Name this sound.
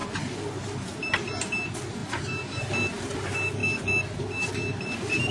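RFID reader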